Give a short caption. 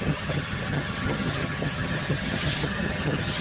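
Motor of a small open fishing boat running under way over choppy sea.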